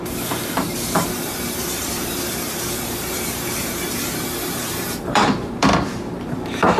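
Aerosol olive oil cooking spray hissing steadily into a frying pan for about five seconds, then three sharp knocks, like the pan and can being handled on the stovetop.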